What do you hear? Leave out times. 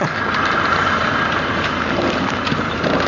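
Land Rover off-roaders driving a rough dirt track: steady engine and road noise.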